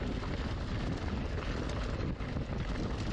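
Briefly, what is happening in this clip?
Mountain bike descending rocky singletrack: tyres crunching over loose stones and the bike rattling with constant small knocks over the bumps, under heavy wind buffeting on the microphone.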